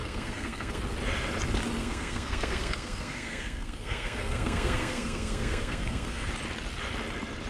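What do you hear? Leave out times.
Wind rushing over the camera microphone as a 2018 YT Capra AL 27.5 mountain bike speeds down a dirt trail, with its tyres rolling over hardpacked dirt and loose gravel. Occasional small clicks and rattles come from the bike.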